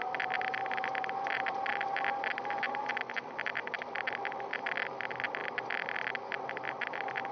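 Ride noise from an electric bicycle rolling over brick paving: dense, irregular rattling and clicking over a steady, slightly wavering whine. The uploader says the bike's motor is almost silent, so the whine is not the hub motor itself.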